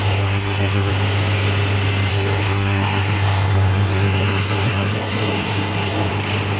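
Engine of a rail-mounted track-laying machine running steadily while it handles concrete sleepers: a constant low hum with a broad hiss over it, loudness barely changing.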